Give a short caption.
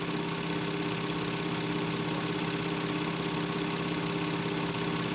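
A steady mechanical hum at one unchanging pitch, with no revving or passing swells, overlaid by a few brief faint voice-like sounds.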